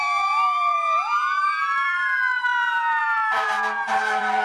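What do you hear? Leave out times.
Fire engine siren wailing in repeated rising and falling sweeps.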